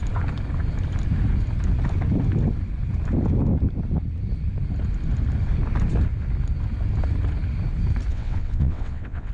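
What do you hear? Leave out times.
Mountain bike rolling fast down a dirt singletrack, with wind buffeting the helmet-mounted microphone in a steady low rumble. Throughout, the tyres and bike frame clatter and knock over roots and rocks in quick irregular raps.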